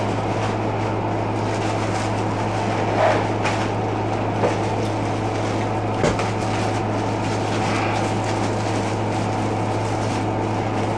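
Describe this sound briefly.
Handling noises from unpacking a tripod.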